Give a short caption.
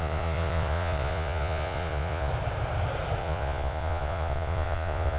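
Boeing 787-9 turbofan engines running over a continuous low rumble.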